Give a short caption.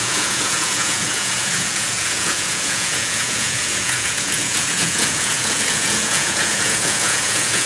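Several battery-powered Plarail Advance toy trains running on plastic track.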